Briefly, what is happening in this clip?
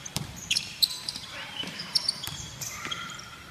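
Basketball pickup game on a hardwood gym floor: the ball bouncing and thudding, with sneakers squeaking.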